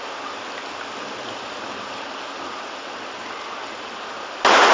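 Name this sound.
floodwater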